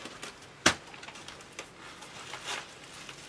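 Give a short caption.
A sack being handled and tied shut.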